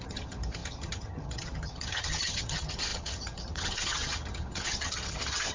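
Foil and clear plastic wrapping of a trading-card pack crinkling and tearing as gloved hands open it, in a run of quick rustling strokes that grow louder about one and a half seconds in.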